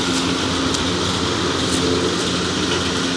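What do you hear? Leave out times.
Small petrol chainsaw engine running steadily at low speed.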